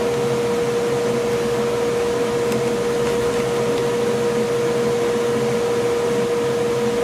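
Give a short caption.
Steady machine hum in a shop.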